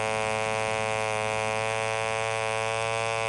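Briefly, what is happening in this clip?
Aurora K-650 6.5 cc model diesel engine running steadily at speed, turning an 11 x 7 nylon propeller, with a high, even buzz.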